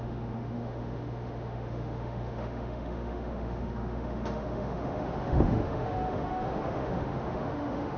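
A vehicle engine running with a steady low hum, with a single thump about five seconds in.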